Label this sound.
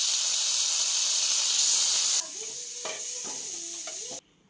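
frying pan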